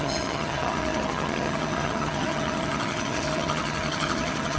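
CNC turning centre running with its spindle at 1000 rpm while a boring tool takes a facing cut across the end face of the workpiece: a steady machine hum with a constant mid-pitched whine.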